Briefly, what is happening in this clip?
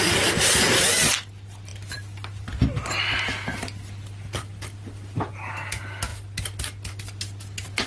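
Cordless drill with a 5.5 mm split-point metal bit whining as it bores through a compressed stack of PVC binder covers, six short runs in two groups of three.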